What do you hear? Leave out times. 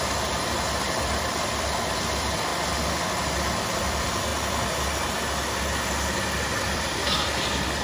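Radio-controlled model truck's engine sound idling steadily, with a low pulsing throb.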